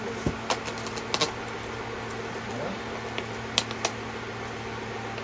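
Scattered light clicks and taps of small paint tubes being handled and set into the plastic tray of an acrylic paint set, over a faint steady hum.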